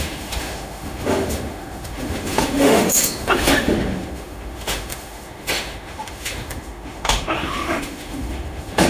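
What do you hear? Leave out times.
Rubygold macaw moving about on the top of its metal wire cage and among its toys.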